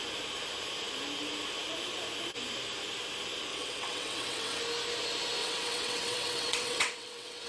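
Electric hand mixer running steadily with a whirring hum, dipping briefly near the end.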